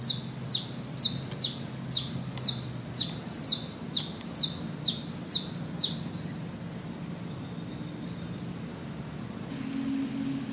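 A bird calling a run of about a dozen short, high notes, each falling sharply in pitch, about two a second, which stop about six seconds in. A faint steady high hiss lies underneath.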